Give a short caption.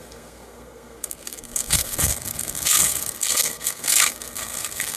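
Silicone spatula scraping and stirring flour and dough in a glass bowl, soft and faint.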